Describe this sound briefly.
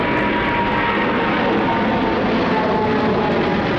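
Boeing 777F freighter's twin GE90 turbofan jet engines at takeoff thrust on departure: a loud, steady jet roar with a whine that slowly falls in pitch as the aircraft goes by.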